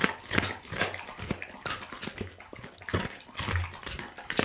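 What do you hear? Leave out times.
Pit bull chewing a raw duck neck close to a microphone.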